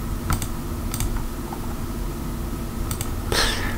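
A few faint, scattered clicks of a computer keyboard and mouse in a near-silent room.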